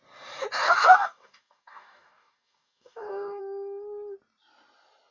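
Two short high-pitched whimpering cries with sliding pitch, then, about three seconds in, a single held whine lasting about a second.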